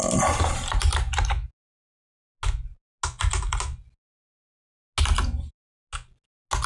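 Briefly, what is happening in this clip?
Typing on a computer keyboard: several short bursts of keystrokes separated by pauses.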